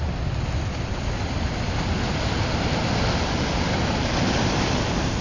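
Wake waves from a passing river freight ship washing and breaking over the rocks of the riverbank. The splashing builds from about half a second in and is strongest past the middle, over a steady low rumble.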